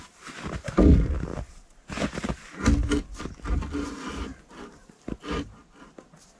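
Footsteps crunching in snow, with knocks and thumps of a sawn wooden rafter board being handled and set onto the chicken run's wooden frame; one heavy thump about a second in is the loudest.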